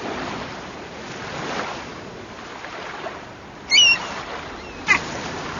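Seaside ambience: soft surf washing in and out, with two brief bird calls about four and five seconds in, the first being the loudest sound.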